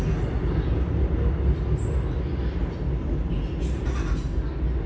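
Korail electric subway train running, heard from inside the passenger car: a steady, heavy low rumble of wheels and running gear, with a few brief faint high hisses.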